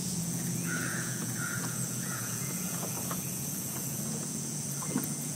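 Insects droning in a high, steady, even chorus, with a faint low steady hum beneath, a few short mid-pitched sounds about half a second in, and a small knock near the end.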